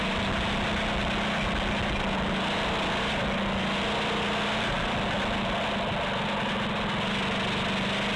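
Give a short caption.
Go-kart engine running loud and close, with a steady pitch that barely changes.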